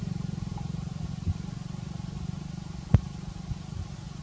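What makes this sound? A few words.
engine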